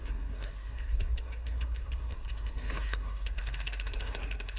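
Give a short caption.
Mountain bike riding on a dirt road: a steady low rumble of wind and tyres.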